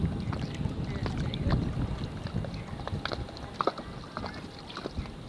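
Low, uneven rumble of wind on the microphone over water lapping against a boat's hull, with scattered faint ticks.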